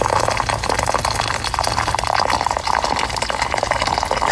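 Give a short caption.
Hot water bubbling and trickling in a small camping cook pot: a steady, dense fizzy crackle.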